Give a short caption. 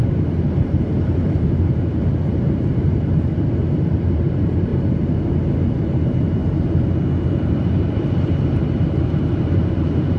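Jet airliner cabin noise heard from a window seat over the wing in flight: a steady, dense low rumble of engines and airflow with a faint steady whine above it.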